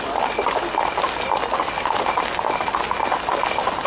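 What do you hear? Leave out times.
Horse hooves clip-clopping steadily on hard ground, a continuous dense run of hoof strikes.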